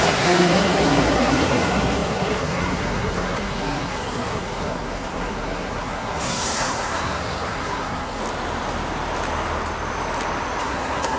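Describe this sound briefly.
Street traffic.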